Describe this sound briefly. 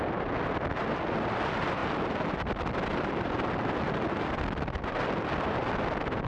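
Loud, steady wind rushing over an action camera's microphone during a descent under an open ram-air parachute canopy.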